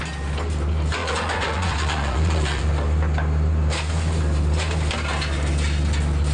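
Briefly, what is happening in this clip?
Excavator's diesel engine running steadily with its low hum, while the EXT200 sorting attachment's steel jaws grab and drag scrap metal, which clanks and scrapes irregularly.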